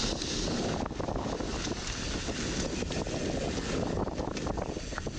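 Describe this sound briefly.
Wind rushing over the microphone during a fast downhill mountain bike descent on a dirt trail, mixed with tyre noise and many short clicks and rattles from the bike over rough ground.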